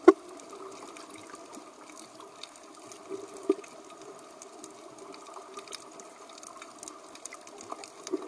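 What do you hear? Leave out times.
Underwater ambience.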